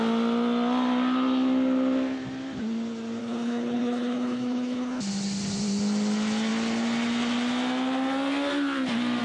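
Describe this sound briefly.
BMW S1000RR inline-four sport bike engine running hard through bends. Its pitch climbs and falls with the throttle and drops sharply at several gear changes.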